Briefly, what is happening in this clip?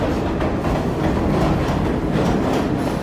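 Budd R32 subway train running along the express track through the station, its wheels clattering over the rail joints.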